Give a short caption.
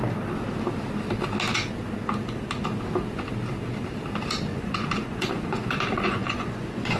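Irregular light clicks and taps of hands handling the plastic extruder parts and wiring of a Prusa i3 MK2 3D printer, over a faint steady low hum.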